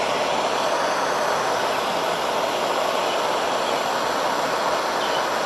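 Handheld gas torch burning with a steady hiss, its flame held against a wooden board coated with fire-retardant paint.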